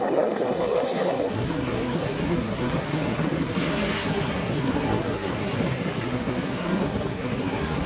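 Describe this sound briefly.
Boat engine running with a wavering whine that rises in pitch for a moment, over rushing wind and water.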